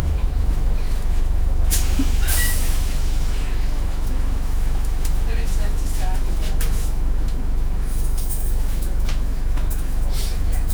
High St, Malton, UK - 843 bus to Scarborough ...
843 bus to Scarborough ... the 07:21 ... travelling through Seamer ... Crossgates ... walk into the towncentre ... lavalier mics clipped to hat ... all sorts of background noises ... voices etc ... recordists curse ... initially forgot to press record ...